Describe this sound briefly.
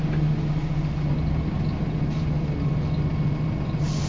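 Scania L94UB single-decker bus engine and driveline droning steadily, heard from the back seat inside the bus.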